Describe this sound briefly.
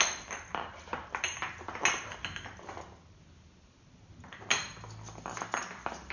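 Christmas baubles clinking and knocking against metal candlesticks and a tray as they are set in place by hand: a string of irregular light taps and clinks.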